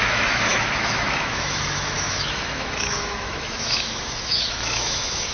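Outdoor ambience: a steady hiss with scattered short, high bird chirps.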